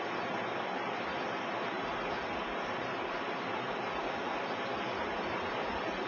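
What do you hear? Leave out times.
A shallow river running steadily, a continuous rush of water over the shallows.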